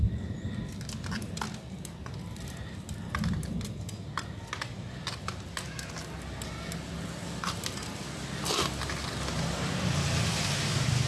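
Light clicks and scraping ticks of a grass-cutter's flat steel recoil-starter spring being wound by hand into a tight coil, with one sharper click about eight and a half seconds in. A low rumble builds near the end.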